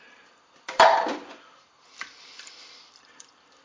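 Canned peeled tomatoes tipped out of a small tin into a multicooker pot on top of spaghetti, with one loud plop about a second in. Fainter scraping and a couple of small clicks follow.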